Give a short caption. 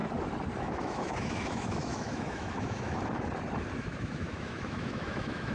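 Wind rushing over the microphone on a moving motorcycle, over the steady running of the bike at road speed. Loud and unbroken, with a few faint, brief higher tones mixed in.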